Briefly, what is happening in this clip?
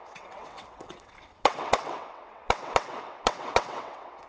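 Handgun shots fired in quick pairs, about a dozen pairs in all, each shot sharp with a short echo after it.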